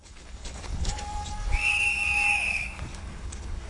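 A high, steady signal tone about a second long, with a lower steady tone under it that ends with a short dip. This is typical of the start signal of a paintball game. Low wind rumble on the microphone and a few sharp clicks run underneath.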